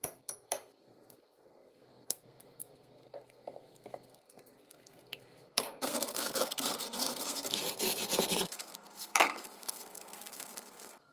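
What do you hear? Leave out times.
Kitchen food-preparation sounds.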